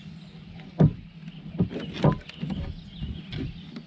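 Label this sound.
kayak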